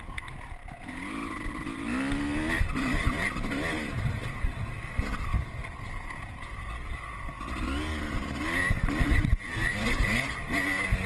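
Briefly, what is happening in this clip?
Dirt bike engine being ridden hard, revving up and easing off several times as the rider works the throttle and gears, with wind buffeting and rumble on the chest-mounted camera's microphone.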